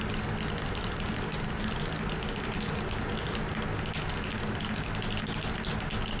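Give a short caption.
Fast, continuous typing on a Keycult No. 1/65 mechanical keyboard fitted with Tealios v2 linear switches lubed with Krytox 205g0: a dense, even stream of keystrokes.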